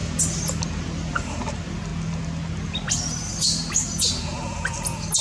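A series of shrill, very high-pitched animal squeaks: one brief squeak at first, then a quick cluster of five or six, the last the loudest. A faint steady low hum runs underneath.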